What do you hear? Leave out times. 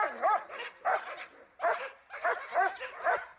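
German shepherd-type dog barking excitedly at a hidden helper in a bark-and-hold exercise.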